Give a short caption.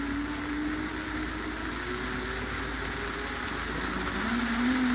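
Small electric motor driving a cardboard axle's wheels through plastic spur gears, whining with a gear hiss.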